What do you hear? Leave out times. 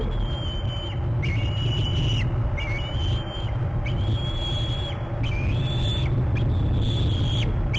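Bald eagle calling.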